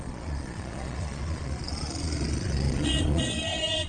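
Busy street traffic with engines running close by, and a vehicle horn sounding one blast of about a second near the end.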